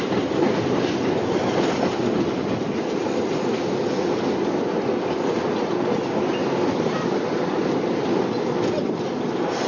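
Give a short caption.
An excursion tram running along its rails, heard from on board: a steady rumble of wheels and running gear.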